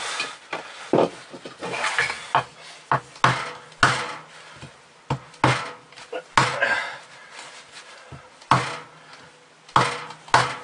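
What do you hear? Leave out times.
Hatchet splitting small pieces of firewood into kindling on a wooden chopping block.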